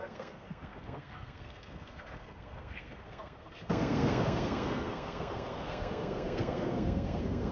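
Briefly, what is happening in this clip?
Breaking surf and rushing wave wash, with wind buffeting the microphone.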